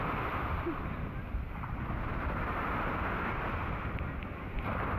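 Surf breaking and washing in the shallows, a steady hiss of foaming water with wind rumbling on the microphone; a louder wave surges in near the end.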